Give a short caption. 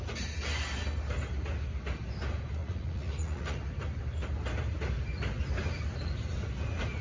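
Covered hopper cars of a unit grain train rolling over a steel railroad bridge.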